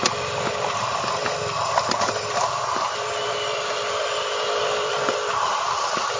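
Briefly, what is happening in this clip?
Electric drive motor and gearbox of a radio-controlled toy dump truck whining steadily as it drives over dirt, with scattered clicks of tyres on pebbles.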